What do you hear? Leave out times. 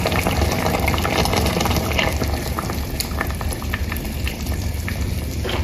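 Chicken gravy simmering in a pot, bubbling and dripping steadily over a low hum.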